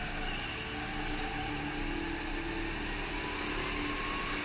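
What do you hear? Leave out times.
Indoor racing kart engine heard from onboard under way.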